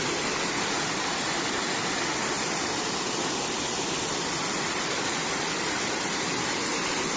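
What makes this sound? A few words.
waterfall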